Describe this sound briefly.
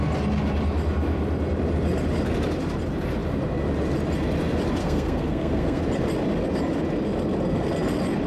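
Canadian Pacific Holiday Train passing close by.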